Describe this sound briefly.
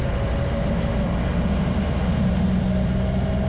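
Triumph Tiger Explorer 1200 motorcycle's three-cylinder engine running on the road, heard from on board with road and wind noise.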